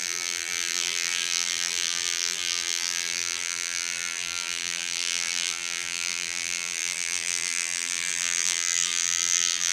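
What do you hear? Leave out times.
Two small plastic DC gearmotors of a line-following robot whirring with a steady high buzzing whine, its pitch wavering slightly.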